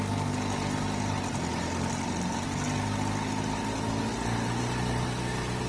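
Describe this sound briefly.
1980 Sea King (Chrysler) 15 hp two-cylinder two-stroke outboard running at low throttle and being opened up slowly.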